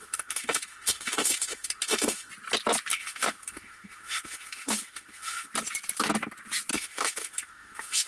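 Irregular light clicks, taps and scrapes of an aluminium track-saw guide rail being set down and shifted on a laminate worktop, with a marker pen drawing along it.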